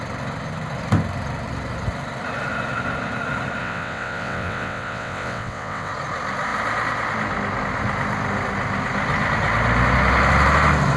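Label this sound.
truck engine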